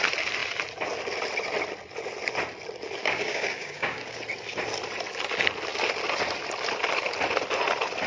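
Coarse gravel crunching and crackling, with scattered small clicks.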